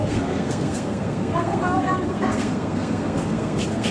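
Steady, loud supermarket background noise with a low rumble, with faint voices about halfway through.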